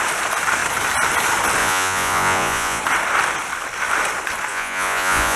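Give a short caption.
Skis sliding and carving on wet snow: a steady hiss that swells and fades over and over as the skier turns.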